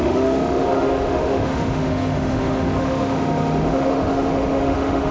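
Tow boat's inboard engine running steadily at towing speed, holding one pitch.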